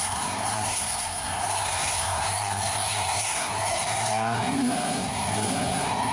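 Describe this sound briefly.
Yasuka backpack brush cutter engine running under load while cutting grass and weeds, its pitch wavering slightly up and down as the cutter is swung.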